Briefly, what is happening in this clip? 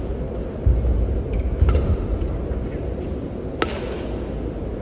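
Badminton rally.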